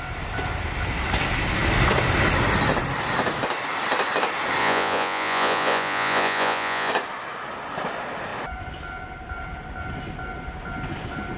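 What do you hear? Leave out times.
Two JR Hokkaido diesel limited express trains pass, one after the other.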